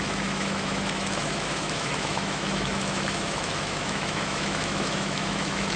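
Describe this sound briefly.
Liquid bubbling at a steady boil in a frying pan on a gas stove, a continuous fizzing crackle, with a steady low hum underneath.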